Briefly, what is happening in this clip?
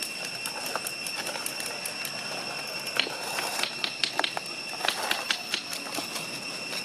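Outdoor forest ambience: a steady high-pitched whine over a faint hiss.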